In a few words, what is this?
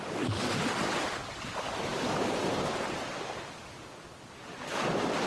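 ocean waves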